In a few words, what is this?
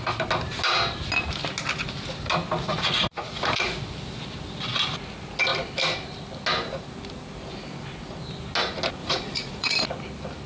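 metal clinking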